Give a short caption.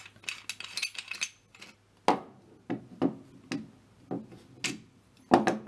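Telescope eyepiece being unscrewed by hand.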